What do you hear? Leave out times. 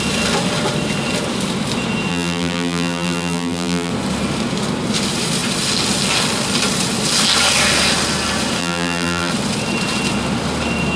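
Kubota SVL90 compact track loader running an SSECO forestry mulcher: a steady diesel drone under the hiss of the spinning mulcher drum, with several louder bursts of grinding as the drum bites into brush. A short, evenly spaced beep repeats at times.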